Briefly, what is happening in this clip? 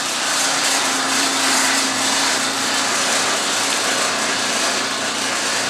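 Whirlpool Cabrio electric clothes dryer running mid-cycle, a steady, unbroken drone with a low hum under it. It is running very noisy, a noise the owner takes as a sign that it needs repair.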